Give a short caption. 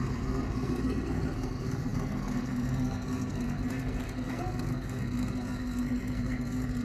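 Newly rebuilt 1934 Bugatti Type 57 straight-eight engine running steadily at low revs as the car moves off slowly under light load.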